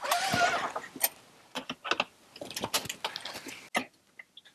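A seat belt drawn out with a short rustling slide, then buckled, with several light clicks and taps; a sharper click near the end as the key goes into the ignition.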